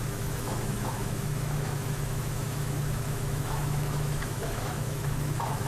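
Steady low hum with a constant hiss behind it, with a few faint short ticks scattered through.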